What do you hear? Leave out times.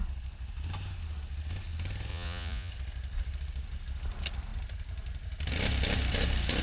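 Can-Am Renegade XXC 1000R ATV's V-twin engine running low and revving in several bursts as its wheels spin and churn through a mud puddle, the ATV bogged down and being worked free.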